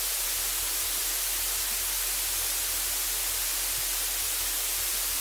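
Steady, loud hiss with a constant low hum underneath.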